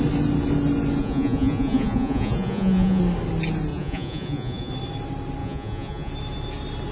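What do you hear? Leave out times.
Bus engine and drivetrain heard from inside the passenger saloon while under way.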